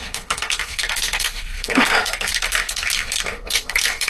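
Aerosol spray-paint can being shaken hard, its mixing ball rattling inside in rapid, uneven clicks.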